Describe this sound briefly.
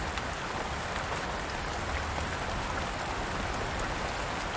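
Heavy rain falling on a water surface: a steady, dense hiss of countless drops, with a few sharper individual drop ticks.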